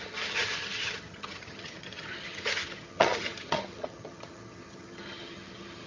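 Close handling noise: rustling and crackling in the first couple of seconds, then two sharp clicks about three seconds in, over a steady low hum.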